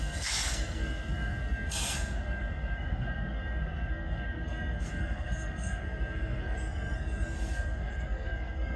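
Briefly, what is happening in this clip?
Diesel freight locomotive running steadily while switching in a yard.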